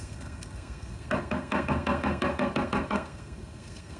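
A quick, even run of about a dozen light taps, about six a second, lasting about two seconds.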